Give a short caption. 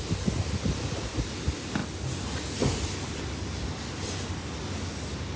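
A steady hiss, with faint small clicks and scrapes from a screwdriver turning a screw in a plastic dashboard panel.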